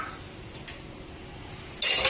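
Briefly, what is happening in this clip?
Metal cookware clattering: a metal pan knocks and clinks on the stove top.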